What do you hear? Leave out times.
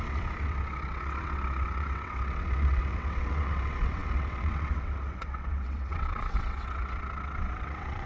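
270cc kart engine running at speed, heard from onboard the kart, its pitch rising and falling gently through the corners, with a strong low rumble underneath.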